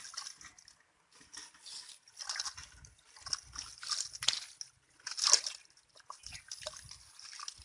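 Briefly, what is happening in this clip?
Bare hands scooping and slapping wet mud and water in a shallow hole, giving irregular sloshes and splashes with short pauses between them.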